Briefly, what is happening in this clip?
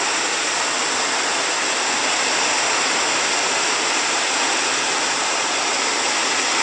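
Steady rain falling on grass and leafy plants: an even, dense hiss with no single drops standing out.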